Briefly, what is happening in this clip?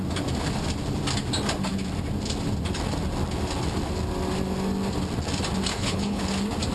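Subaru Impreza Group A rally car's turbocharged flat-four engine driven hard on gravel, heard from inside the cabin. The engine note climbs and breaks off again and again through the gear changes, with stones clicking and rattling against the car.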